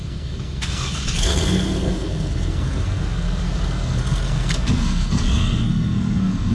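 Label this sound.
vehicle engine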